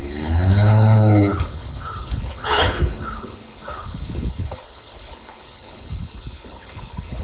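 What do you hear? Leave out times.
Cattle mooing.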